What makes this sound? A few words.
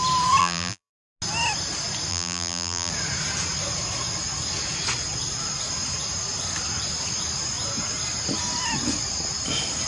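insects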